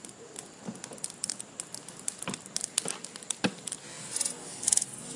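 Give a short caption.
Freshly lit charcoal fire in a large pit grill, crackling with irregular sharp pops.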